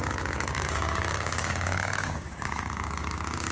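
Motorcycle engine running loudly with a fast, even exhaust pulse, dropping off briefly a little over halfway through before carrying on.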